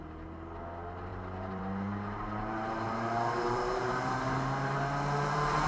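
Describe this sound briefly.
Car engine accelerating through one gear.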